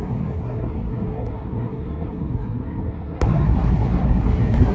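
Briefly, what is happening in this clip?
Thin clear plastic packaging crinkling and rustling in short bursts as a pen is handled in its sleeve. After a pause it cuts abruptly to the steady, much louder low rumble of a car driving: road and wind noise.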